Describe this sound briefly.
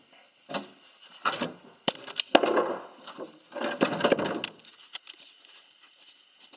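Wooden cover panels being handled and fitted.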